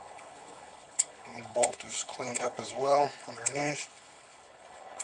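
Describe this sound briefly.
Razor blade scraping paint off a metal ground point on the engine.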